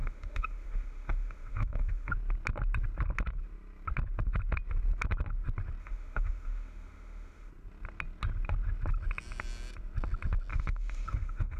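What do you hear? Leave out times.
Dirt bike engine running under way, heard through heavy wind buffeting on a helmet-mounted microphone, the engine note rising and falling with the throttle.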